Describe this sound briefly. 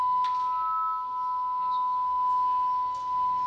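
A loud, steady, high beep-like tone held without a break.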